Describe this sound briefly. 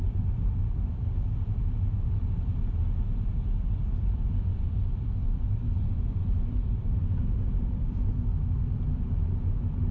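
Car driving at a steady speed: an even, continuous low rumble of tyre, road and engine noise with a faint steady hum in it.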